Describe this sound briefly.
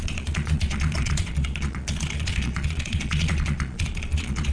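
Typing on a TGR Jane 2 CE mechanical keyboard with lubed Cream linear switches on UHMWPE stems, an FR4 half plate and BSP keycaps: a fast, continuous run of keystrokes broken by a few short pauses.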